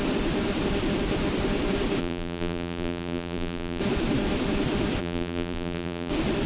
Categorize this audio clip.
Soundscapes > Nature